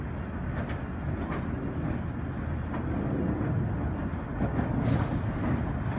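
A 1930s R1-9 subway train approaching, a steady rumble with scattered sharp clicks from its wheels on the track, growing a little louder toward the end.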